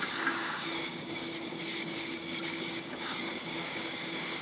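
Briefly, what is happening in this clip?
Oxy-acetylene torch flame hissing steadily while brazing a copper refrigerant line joint.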